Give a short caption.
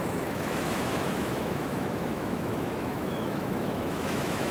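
Ocean surf.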